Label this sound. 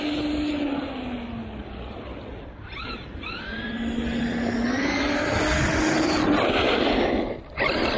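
RC car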